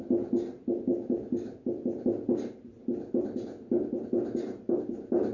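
Rapid writing strokes, several a second, as a pen or marker writes out figures on a board or page.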